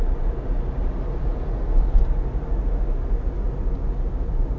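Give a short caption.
Steady low rumble of road and tyre noise heard inside the cabin of a moving Tesla Model Y electric car.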